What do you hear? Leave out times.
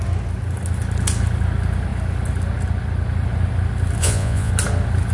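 Excavator diesel engine running as a low, steady drone, with several sharp clicks scattered through it.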